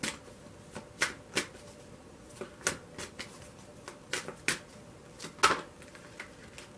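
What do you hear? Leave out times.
A tarot deck being shuffled by hand.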